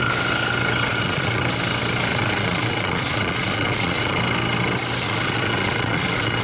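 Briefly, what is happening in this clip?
Air compressor running steadily with a constant hum and whine, under the even hiss of a small siphon-cup spray gun spraying Cerakote.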